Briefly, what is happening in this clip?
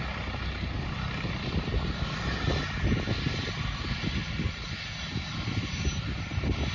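Twin-engine air-ambulance helicopter running on the ground, a steady turbine and rotor noise with an uneven low rumble that swells and eases.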